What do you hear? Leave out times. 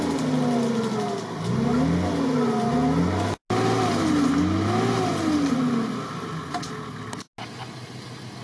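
Nissan Patrol's engine revved hard while stuck in deep mud.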